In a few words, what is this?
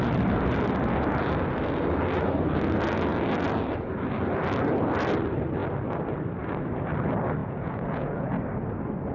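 jet engine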